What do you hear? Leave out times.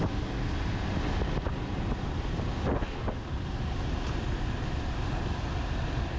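Commuter motorcycle riding along a road: the engine runs steadily under wind rushing over the microphone.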